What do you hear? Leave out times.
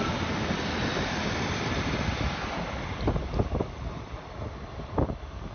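Passenger train running past on the tracks, its noise easing off gradually.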